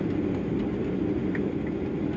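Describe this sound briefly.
Cabin noise of a jet airliner rolling out on the runway after touchdown, spoilers up: a loud, steady rumble.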